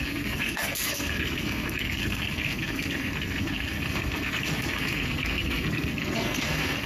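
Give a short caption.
Food frying in hot oil: a steady sizzle with a few sharp clicks.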